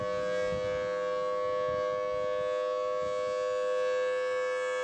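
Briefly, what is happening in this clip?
Federal Signal Thunderbolt 1000T rotating outdoor warning siren sounding a steady wail, holding one pitch at full speed, its tone brightening and dulling as the horn turns.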